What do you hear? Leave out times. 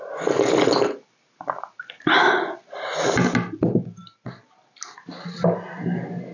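Mouth sounds of eating rice and besan-fried vegetables by hand: wet chewing and lip-smacking in uneven bursts, with many short sharp clicks between them.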